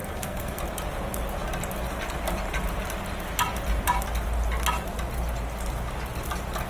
Utena, Lithuania, rain ends...
waiting for the rain to stop. sennheiser ambeo headset recording
Utenos apskritis, Lietuva, 11 November 2021